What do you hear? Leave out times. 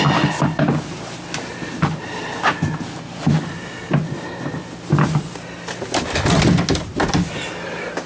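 Irregular knocks, thumps and rustling of someone moving about by a boot tray and handling the camera, over a faint steady hum.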